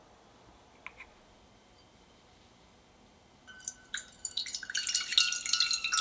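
Water poured from a glass measuring cup into an empty enamel saucepan. It starts about three and a half seconds in, with a few drips and then a steady splashing stream for about three seconds, and the pot rings faintly under it.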